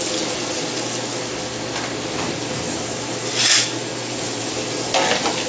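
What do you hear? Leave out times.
Sliced mushrooms, peppers, onion and garlic sizzling in butter and olive oil in a skillet on a gas burner.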